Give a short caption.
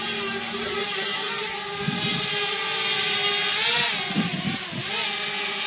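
Small quadcopter drone's propellers whining with a steady buzzing hum.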